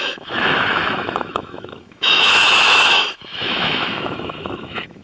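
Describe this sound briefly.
A surface-supplied diver breathing through his demand regulator, heard over the dive comms.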